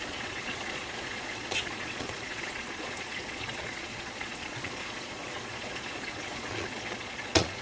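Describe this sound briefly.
Noodles boiling in water in a large stainless-steel pot as they are stirred apart, giving a steady bubbling hiss.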